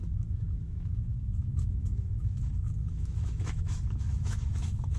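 A steady low rumble throughout, with a few small clicks and clinks of pliers working a hook out of a walleye's mouth.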